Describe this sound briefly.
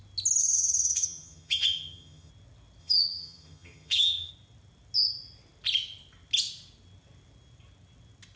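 A caged male sunbird (konin) singing: quick runs of short, sharp chirps, many sliding downward.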